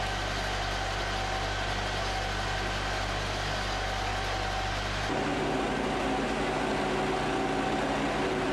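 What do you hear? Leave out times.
Engines running steadily.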